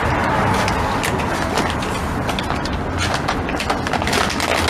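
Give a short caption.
Plastic poly mailer bag crinkling and rustling as it is cut and pulled open with scissors, in irregular bursts of sharp crackles.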